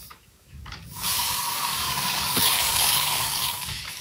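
Scented aerosol spray can sprayed in one long continuous hiss, starting about a second in.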